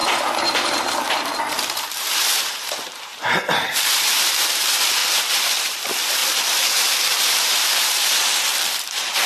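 Black plastic trash bags crinkling and rustling as they are pulled off an engine on an engine stand, with many small crackles. The sound stops abruptly near the end.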